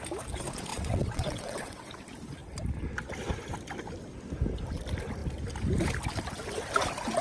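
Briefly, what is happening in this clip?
River water moving around a drift boat.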